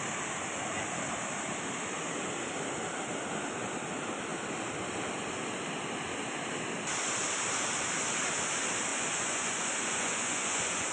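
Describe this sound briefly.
Floodwater pouring over a concrete dam weir and churning at its foot.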